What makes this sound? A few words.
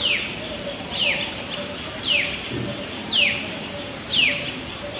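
bird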